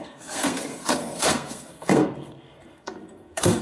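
Metal baking tray sliding into a Cuisinart countertop toaster oven and the oven door closing: a handful of irregular clanks and clicks, the loudest near the end.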